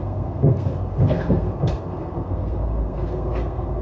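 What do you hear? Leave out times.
Kitchen clatter.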